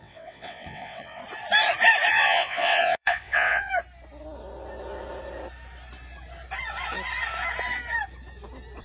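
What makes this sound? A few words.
rooster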